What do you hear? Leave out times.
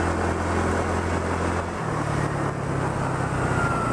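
Motorcycle engine running while riding, its note dropping and climbing several times as the throttle eases off and opens again through the bends. This runs over a steady rush of road and wind noise.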